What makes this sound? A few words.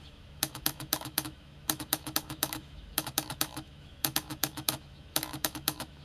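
solenoid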